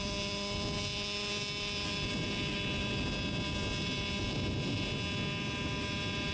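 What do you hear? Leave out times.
JR Ergo radio-controlled helicopter's small gasoline engine, fitted with a BH Hanson exhaust, running at a steady speed with its rotors turning, in a ground run before lift-off. The pitch holds steady throughout.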